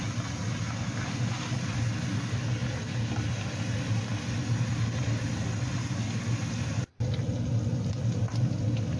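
Minced pork and garlic sizzling steadily in a hot wok, stirred now and then with a plastic spatula, over a steady low hum. The sound drops out for a moment about six and a half seconds in.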